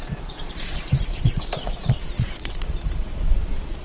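Outdoor ambience of small birds chirping in short, repeated calls, over a low rumble with scattered soft thumps and clicks.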